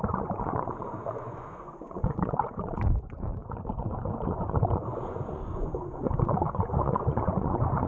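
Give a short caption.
Underwater camera audio: a dense, muffled rushing and crackling of water around the housing.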